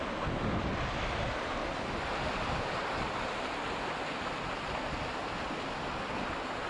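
Glacial meltwater stream rushing steadily over rocks and through rapids.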